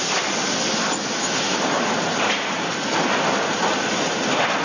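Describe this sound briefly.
Lumber chain conveyor running, its chains and the boards riding on it rattling steadily with many small clicks.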